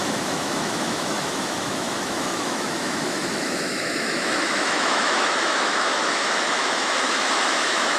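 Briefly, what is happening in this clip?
Small Mediterranean waves breaking and washing in the shallows.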